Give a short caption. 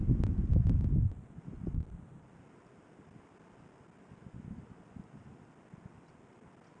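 Wind buffeting the camera microphone in gusts, a low rumbling noise.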